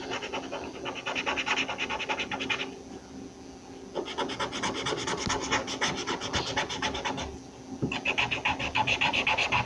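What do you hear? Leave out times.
Red felt-tip marker scribbling on paper while colouring in an area.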